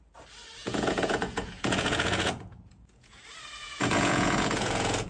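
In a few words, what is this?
impact driver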